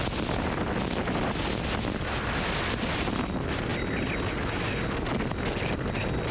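Wind noise on an action camera's microphone on a moving motorcycle, loud and steady, with the TVS Apache RTR 160 4V's engine running underneath.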